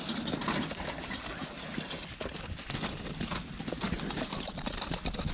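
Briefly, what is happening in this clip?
Horses' hooves clip-clopping at a walk on a sandy, gravelly dirt track: a run of short, uneven knocks.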